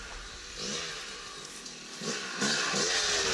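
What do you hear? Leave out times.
Dirt bike engine revving hard under load as it climbs a steep trail toward and past the listener.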